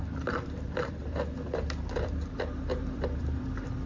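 A person chewing a mouthful of wet chalk close to the microphone: irregular wet clicks and crunches, two or three a second, over a steady low hum.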